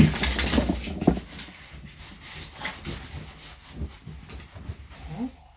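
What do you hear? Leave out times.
A thick towel rubbing a wet Yorkshire terrier cross in a tiled grooming tub.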